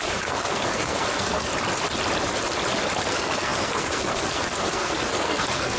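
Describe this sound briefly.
A small mountain stream pouring over a rock ledge into a pool among boulders: a steady, even noise of running water, with an occasional brief splash standing out.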